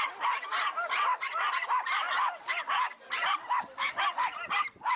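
Several small dogs yapping, in quick short barks that overlap, several a second.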